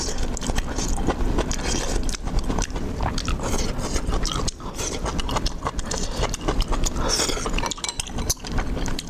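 Close-miked wooden chopsticks and then a metal spoon stirring rice into a saucy self-heating hotpot, with continuous clicking and scraping against the container.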